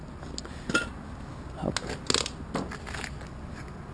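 Several short clinks and knocks of camping gear being handled, with a fabric cool bag being picked up and moved, over a steady low hiss.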